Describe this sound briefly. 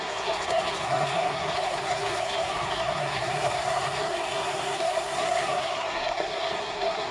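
TV-4 benchtop training lathe running steadily, its gear train giving a constant whining tone with a fine mechanical rattle.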